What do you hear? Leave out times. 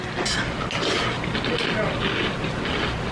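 A metal spoon clinks a few times against a ceramic bowl, and a mouthful of Cheerios cereal with milk is crunched and chewed.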